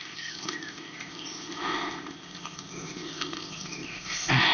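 Birds chirping faintly over quiet outdoor ambience, with one sudden loud thump about four and a half seconds in.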